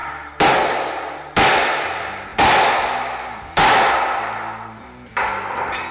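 Baby sledgehammer striking the steel punch of a homemade dimple die, driving a dimple into 16-gauge sheet metal: five hard metallic blows about a second apart, each ringing out, then a lighter sixth blow near the end.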